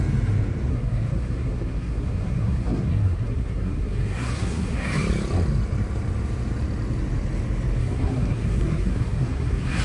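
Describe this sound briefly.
Car cabin noise while driving on a wet road: a steady low engine and tyre rumble.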